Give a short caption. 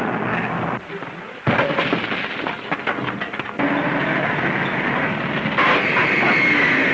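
An old open car's engine running amid machinery noise.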